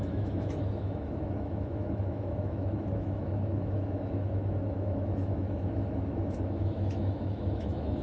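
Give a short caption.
Škoda VarioLF tram running along the rails, heard from the driver's cab: a steady low rumble and hum with scattered clicks.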